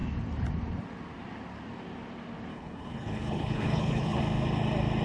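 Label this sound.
truck engine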